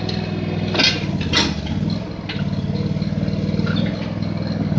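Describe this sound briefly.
Backhoe engine running steadily.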